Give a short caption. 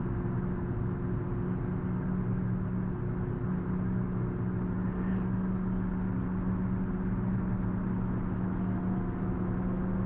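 JCB Fastrac 4220 tractor's six-cylinder diesel engine running steadily under load while its front plow pushes snow.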